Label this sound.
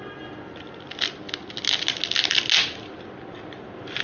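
pomegranate peel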